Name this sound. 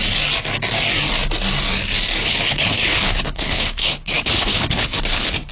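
Velcro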